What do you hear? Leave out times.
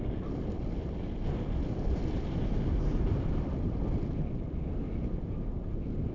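Wind buffeting the microphone of a camera on a paraglider in flight: a steady, loud low rumble with no let-up.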